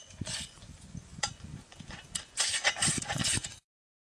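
Metal-on-metal clinks and clicks of a wrench tightening nylon-insert lock nuts on the bolts under a steel target's cover, with a quick run of clicks in the second half. The sound cuts off suddenly near the end.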